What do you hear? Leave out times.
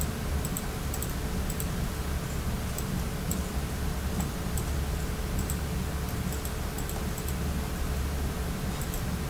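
Computer mouse clicking repeatedly, a series of light, sharp clicks, over a steady low hum of room equipment.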